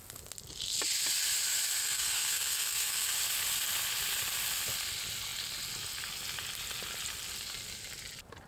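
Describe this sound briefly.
A steak searing in butter in a cast-iron pan over a wood fire: a loud, steady sizzle.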